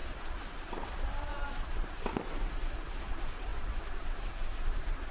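Steady high-pitched drone of insects, with two short knocks about a half and two seconds in.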